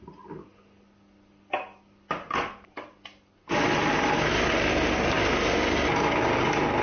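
A few light knocks as potato pieces go into the feed chute of a Feelvita food processor. About four seconds in, its motor starts abruptly and runs for about four seconds, grating raw potatoes through the fine grating disc, then winds down.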